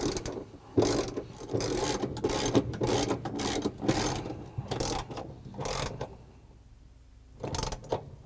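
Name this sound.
ratchet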